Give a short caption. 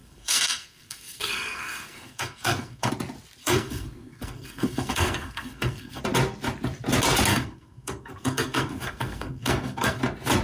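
Screwdriver and gloved hands working the screws of an 80 mm rear system fan in a desktop PC's steel chassis: irregular small clicks, taps and rattles of screws, tool and fan against sheet metal, with brief pauses.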